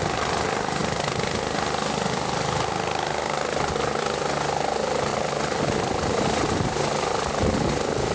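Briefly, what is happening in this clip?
Turbine air-ambulance helicopter (DRF BK 117 type) lifting off and hovering low.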